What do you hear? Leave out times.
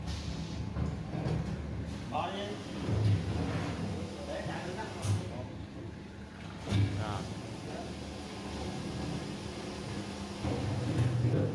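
Water pouring from the nozzle of an automatic bottle-filling machine into a 20-litre plastic water bottle, over a steady low machine hum, with a few knocks of the plastic bottles being handled on the steel roller conveyor.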